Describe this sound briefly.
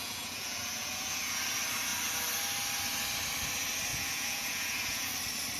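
Steady loud hiss of a high-pressure spray jet working against a concrete wall.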